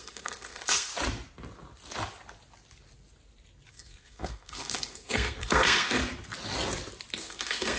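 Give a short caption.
A large batch of glossy slime mixed with clay, kneaded, squeezed and stretched by hand: irregular sticky crackling and clicking in clusters.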